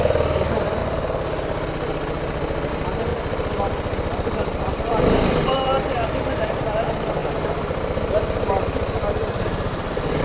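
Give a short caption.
Motorcycle engine running at low revs.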